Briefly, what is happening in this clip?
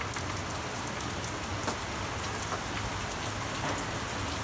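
Heavy rain falling steadily during a thunderstorm, with scattered sharp ticks of drops striking close by.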